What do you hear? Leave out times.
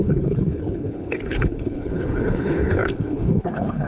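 Muffled underwater rushing and bubbling heard through a camera housing just after a scuba diver's entry into the sea.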